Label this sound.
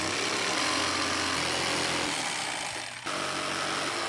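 power tools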